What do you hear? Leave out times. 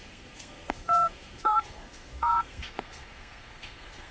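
Touch-tone telephone keypad tones: about nine short two-pitch beeps at uneven intervals as a number is keyed into an automated phone menu. The number is read back as 800-555-1212.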